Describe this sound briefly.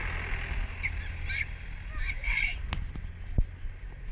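Wind and handling rumble on a running camera-wearer's microphone.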